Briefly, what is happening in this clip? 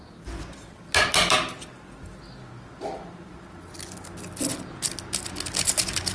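Hands working the plastic housing of a VW Passat B5 brake pedal switch: stretches of scratching and rubbing of plastic parts.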